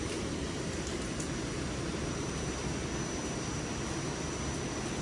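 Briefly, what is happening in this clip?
Steady rumble and hiss inside a Staten Island Railway subway car, with a thin high-pitched whine held throughout.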